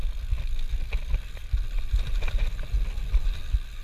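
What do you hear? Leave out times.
Mountain bike rolling fast down a dirt trail, with a steady low rumble of wind on the microphone and the bike's tyres and frame rattling over the bumps.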